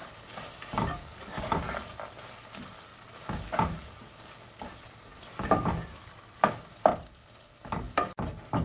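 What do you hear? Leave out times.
Wooden spatula stirring and scraping a thick grated-pumpkin halwa around a nonstick pan, in irregular strokes, with the mixture sizzling faintly underneath.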